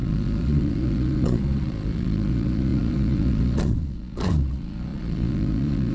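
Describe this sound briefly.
Pneumatic framing nailer driving nails into wall framing.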